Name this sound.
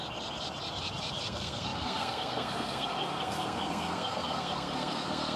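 steam train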